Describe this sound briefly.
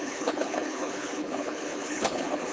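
Severin RB 7025 robot vacuum cleaner running as it drives across a hard floor: a steady whirring hum from its suction fan and brushes.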